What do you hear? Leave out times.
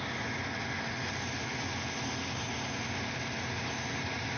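Heavy wrecker tow truck's diesel engine running steadily at a constant speed while it swings a crashed box truck on its underlift.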